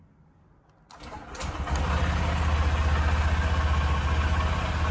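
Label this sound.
motorcycle engine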